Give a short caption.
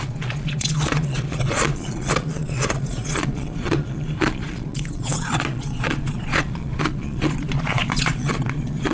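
Close-miked chewing and crunching of ice in the mouth.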